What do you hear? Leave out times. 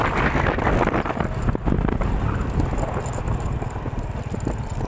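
Typhoon wind gusting.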